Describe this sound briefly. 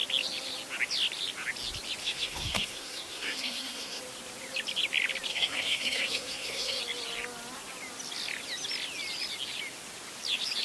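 Bimaculated lark singing.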